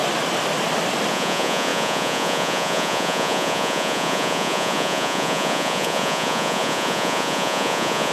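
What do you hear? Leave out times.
Small rocky stream rushing and splashing over boulders in a series of little cascades, a steady, unchanging water sound.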